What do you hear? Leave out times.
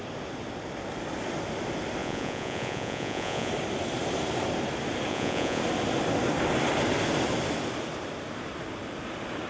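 Ocean waves breaking and washing up a sandy beach over a steady wash of surf. Two surges build and fade.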